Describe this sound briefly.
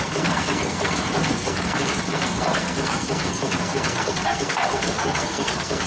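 1938 Aveling Barford DX8 road roller's diesel engine running with a steady, rapid clatter as the roller drives slowly along.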